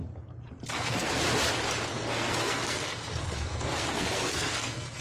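Heavy water splashing and churning in a pond, starting suddenly about half a second in and keeping up as a loud, rough wash of noise.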